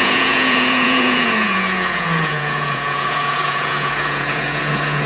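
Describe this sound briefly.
Oster countertop blender motor running steadily on whole graham crackers.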